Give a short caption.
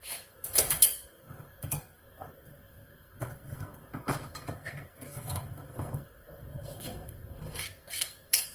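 Kitchen handling sounds as milk is added to a large steel pot of thick porridge and stirred with a wooden spoon: scattered knocks and clinks of the spoon, cans and containers against the pot.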